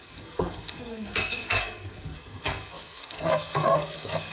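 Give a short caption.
Onions and garlic-ginger paste sizzling in a non-stick pot while a wooden spatula stirs them. Several scrapes of the spatula against the pot.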